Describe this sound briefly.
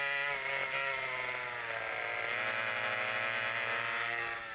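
A pair of McCulloch 5.3 cubic-inch two-stroke chainsaw engines driving a vintage racing kart, screaming at high revs. Their pitch climbs in long sweeps under full throttle and drops away several times as the throttle is eased off.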